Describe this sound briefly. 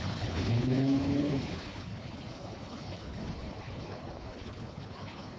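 Bavaria S36 HT motor cruiser under way close by.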